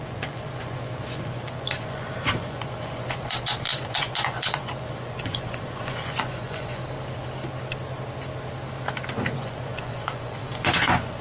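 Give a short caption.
Light clicks and taps of hands handling a paper card and small buttons on a cutting mat.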